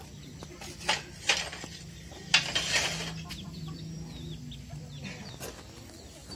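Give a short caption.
Chickens clucking.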